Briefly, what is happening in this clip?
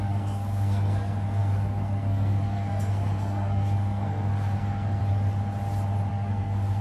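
Bakery machinery running with a steady low mechanical hum and a few faint clicks and knocks.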